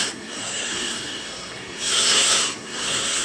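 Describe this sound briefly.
A person breathing heavily close to the microphone.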